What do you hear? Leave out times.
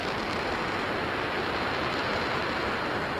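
An RS-25 liquid-hydrogen rocket engine firing on a test stand during a hot-fire test, heard from a distance as a steady roar that eases very slightly.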